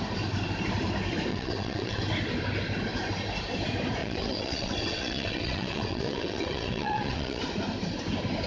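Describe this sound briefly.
Empty coal hopper cars rolling over a railway bridge overhead: a steady rumble and clatter of wheels on the rails.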